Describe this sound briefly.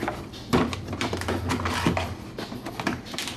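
Water sounds from a pot of saltfish heating on an electric stovetop, with several sharp clicks and knocks.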